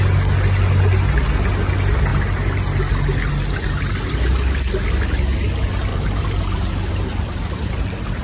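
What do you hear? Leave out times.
Water running and trickling steadily along a shallow stone rill and down a cascade of stone basins into a pool, with a low rumble underneath.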